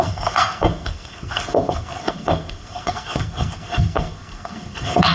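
Hand kneading soft wheat-flour dough in a stainless steel bowl: irregular soft knocks and rubs of the dough and hand against the steel, with the loudest knock near the end.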